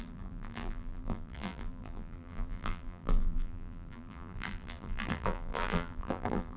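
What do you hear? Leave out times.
Hands opening a cardboard trading-card hobby box: irregular crinkling, rustling and tapping of cardboard and wrapping as the box is handled and its lid lifted off.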